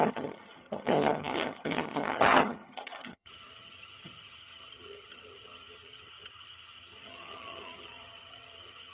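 A dog scrabbling and thrashing in a hard plastic dog bed: a rapid, loud run of knocks, thumps and scuffles for about four seconds. It then gives way suddenly to a steady hiss with a low hum.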